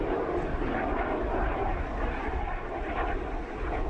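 Aero L-29 Delfin jet trainer passing overhead, its single turbojet engine making a steady rushing noise.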